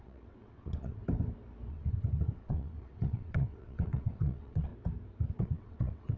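Computer keyboard being typed on: an irregular run of key taps and clicks, starting about half a second in.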